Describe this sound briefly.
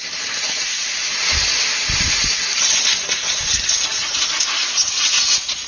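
Steady hissing thick with irregular crackles and pops while a Minarelli AM6 engine casing is heated to free its bearings.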